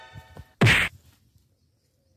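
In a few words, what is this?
body fall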